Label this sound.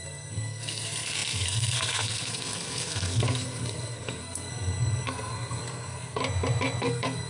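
pouring water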